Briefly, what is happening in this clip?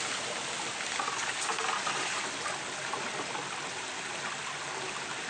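A stream flowing steadily.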